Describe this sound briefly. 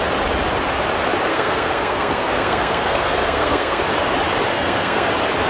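Steady rush of falling and flowing water from Burney Falls and the river below it, an even noise with no breaks.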